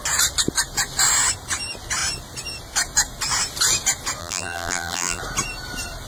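A house mouse cornered by a cat squeaking defensively, giving short, sharp, high squeaks a few times a second.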